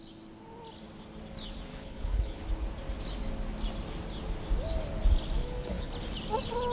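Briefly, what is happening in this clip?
Backyard farm ambience fading in from silence.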